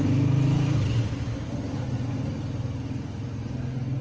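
A low, steady engine hum, louder for about the first second and then fading, over a faint background hiss.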